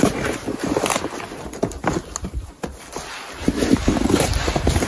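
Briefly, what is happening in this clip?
A heavy canvas tent door flap is pulled aside and tied back, rustling, along with footsteps crunching in snow.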